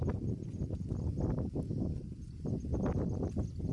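Bullock-drawn seed drill (gorru) working through tilled soil: irregular knocks and scraping from the drill and the bullocks' steps, with a heavy low rumble underneath.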